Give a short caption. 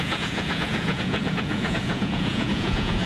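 Steam locomotive 35028 Clan Line, a three-cylinder Bulleid Merchant Navy class Pacific, working away from a station stop with its steam exhaust. Its train of coaches rolls past close by, the wheels running over the rail joints and pointwork. The sound is loud and steady throughout.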